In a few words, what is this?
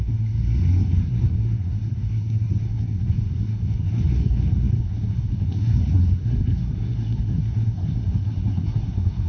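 pickup truck engine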